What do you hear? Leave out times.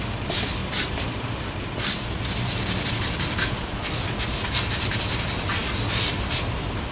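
Charcoal scratching across drawing paper: a few quick short strokes.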